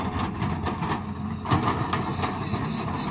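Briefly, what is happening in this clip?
Tata Hitachi crawler excavator's diesel engine running steadily under hydraulic load while the bucket works the rock face, with scattered scraping and knocking of rock and steel.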